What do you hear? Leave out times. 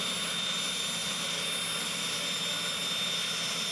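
Jet dragster turbine engines idling: a steady, loud rush with a high whine held on one pitch.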